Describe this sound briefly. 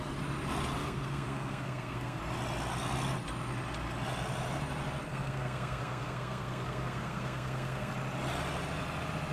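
Case CS 150 tractor's diesel engine running under load, heard from inside the cab, its note shifting up and down in level. Several short hisses and a faint high whistle that rises and falls come through over the engine.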